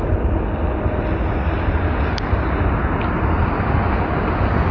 Soundscapes > Urban
A bus passing the recorder in a roundabout. The sound of the bus engine and tires can be heard with some distortion at the middle of the recording. Recorded on a Samsung Galaxy A54 5G. The recording was made during a windy and rainy afternoon in Tampere.
bus, engine, passing